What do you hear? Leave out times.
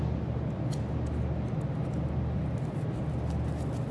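Duct tape being worked onto a cardboard pancake glove: a few short sharp crackles of tape tearing and being pressed down.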